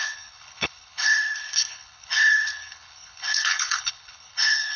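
A quick cluster of sharp plastic clicks and knocks about three and a half seconds in, as a plastic universal battery charger is handled and set down on a hard table. Under it, a short ringing tone repeats about once a second.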